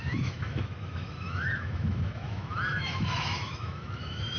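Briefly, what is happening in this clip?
3-inch FPV quadcopter's 1404 motors and props whining as it flies hard, the pitch sweeping up and falling back again and again with throttle changes.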